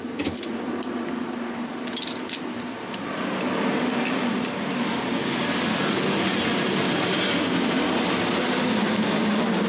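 A steady rushing air noise that swells from about three seconds in and becomes the loudest sound. In the first three seconds there are a few sharp clicks from side cutters snipping the plastic housing of a QS8 connector.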